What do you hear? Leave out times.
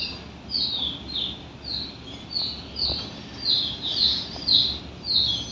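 A chick peeping.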